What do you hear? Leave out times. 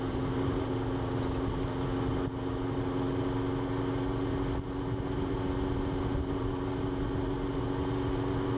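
Suzuki GSX-R1000's inline-four engine running at steady part-throttle cruising revs, heard from on the bike.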